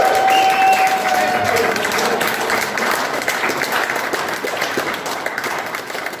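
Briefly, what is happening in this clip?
Wedding guests applauding.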